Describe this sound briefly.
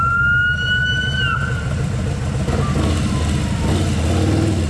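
Emergency vehicle siren.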